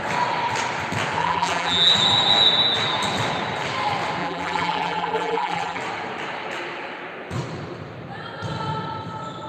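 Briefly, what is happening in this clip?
Girls' volleyball match in a large sports hall.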